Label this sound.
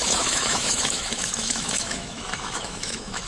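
water splashing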